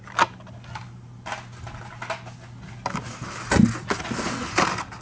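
Rustling and clacking of Hot Wheels cars in their plastic-and-card blister packs being handled and taken from the case. There is a click about half a second in, the rustling grows busier from about three seconds, and a louder knock comes near four seconds, over a faint steady hum.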